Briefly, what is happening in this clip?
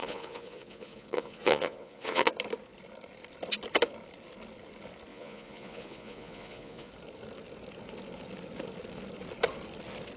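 Cyclocross bike ridden fast over a grass course.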